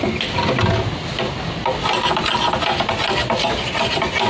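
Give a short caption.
Machete blade scraping along a green bamboo pole in rapid strokes, stripping off branch stubs and rough skin.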